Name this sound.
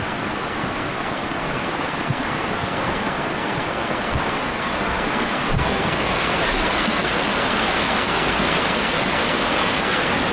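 flowing water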